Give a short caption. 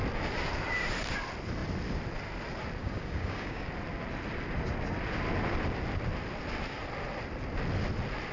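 Airflow rushing and buffeting over the microphone of a camera mounted on a radio-controlled model plane in flight.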